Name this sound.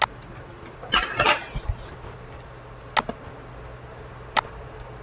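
mouse click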